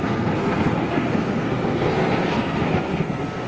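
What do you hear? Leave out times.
Steady low rumbling background noise.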